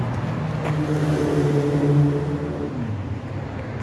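Motor traffic on the road bridge overhead: a steady engine hum that swells to its loudest a little past halfway, then eases off and drops slightly in pitch near the end.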